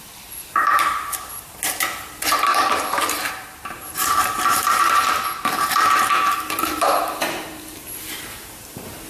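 Metal clinking and knocking, several sharp knocks over about six seconds, with a steady high tone sounding beneath them for most of that time.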